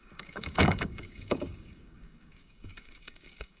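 Handling sounds of a wire umbrella rig with a bass on it: light metallic clinking and rattling of the rig's arms and lures, with a louder knock about a second in and a smaller one soon after.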